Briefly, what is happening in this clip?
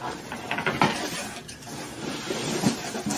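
A large cardboard box being cut open and handled: uneven scraping and rustling of cardboard.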